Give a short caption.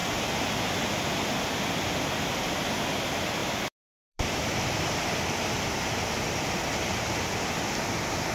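Torrential rain pouring down, with runoff streaming off the roof edges: a steady, loud hiss of water.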